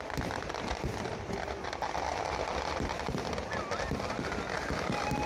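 Fireworks barrage: aerial shells launching and bursting overhead in rapid succession. It makes a dense, unbroken run of bangs and crackling.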